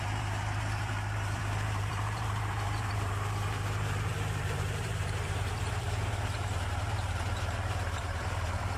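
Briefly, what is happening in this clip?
Deutz-Fahr DX-series tractor's air-cooled diesel engine running steadily while pulling a rotary hay rake, with a deep, even pulse.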